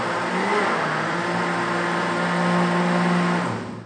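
Philips Walita countertop blender motor running for about four seconds, blending a thick batter of eggs, oil, milk, cheese and sour tapioca starch. It rises in pitch as it spins up, runs steadily, then winds down near the end as it is switched off.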